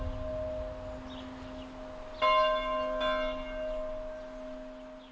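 Bell tones from a title sting ringing and slowly dying away, struck again about two and a half seconds in, over a low steady drone. A rising sweep starts at the very end.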